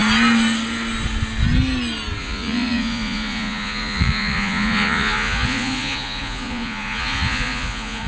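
Electric RC plane's Turnigy 3542 1250Kv brushless outrunner motor spinning an APC 12x6 propeller in flight, a steady buzzing whine whose pitch wavers up and down. Low thumps of wind gusts hit the microphone now and then.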